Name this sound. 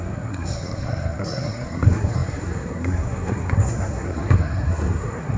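basketball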